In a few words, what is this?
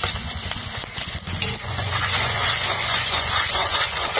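frying food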